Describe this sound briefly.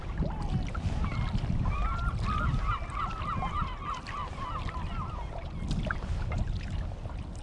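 Wooden Greenland paddle strokes in the water, with wind rumbling on the microphone. Over this, water birds call.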